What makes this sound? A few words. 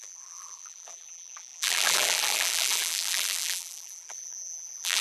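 pouring water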